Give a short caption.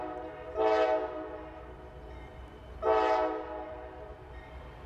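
Norfolk Southern diesel locomotive's air horn sounding a multi-note chord in five blasts as the train approaches.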